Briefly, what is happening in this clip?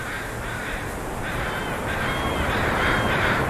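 Field recording of birds chirping.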